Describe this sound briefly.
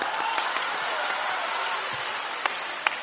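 Audience applause in a theatre, slowly dying down.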